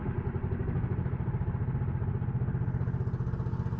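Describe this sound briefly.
Boat engine running steadily at a constant speed.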